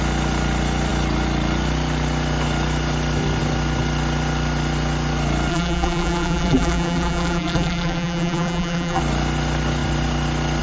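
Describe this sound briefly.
Gasoline engine of a hydraulic log splitter running steadily.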